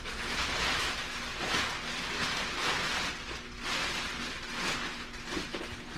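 Plastic bags being rummaged through, rustling and crinkling in uneven swells.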